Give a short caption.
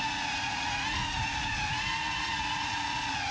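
Ducted 3.5-inch FPV cinewhoop drone (GEPRC Cinelog 35 on 6S) in flight: a steady, high motor and propeller whine whose pitch wavers slightly with small throttle changes, heard through the onboard camera's microphone.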